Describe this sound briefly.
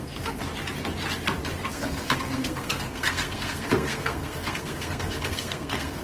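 Treadmill running with a steady hum while a pug trots on the belt, its paws tapping and its short-nosed breathing snuffling and grunting.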